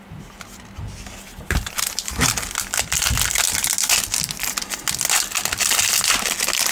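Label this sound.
card pack wrapper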